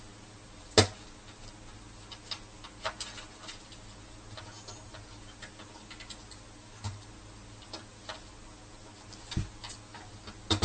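Irregular small clicks and knocks of hands handling a DVR's circuit board, cable plugs and case parts while putting it back together, the sharpest about a second in and a quick pair near the end, over a faint steady hum.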